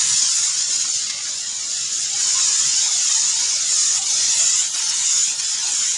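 Aerosol spray can of dye-penetrant developer hissing steadily as it is sprayed along a weld seam. It lays down the white coat of the penetrant test, which shows up any flaws in the weld.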